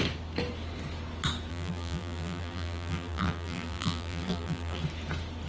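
Wooden spoon stirring a liquid soy-sauce seasoning with chopped chilies and scallion in a small glass bowl, knocking against the glass in several sharp clicks at irregular intervals.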